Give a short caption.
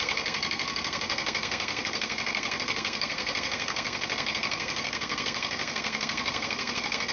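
Kubota Z482 two-cylinder diesel running with a steady clatter.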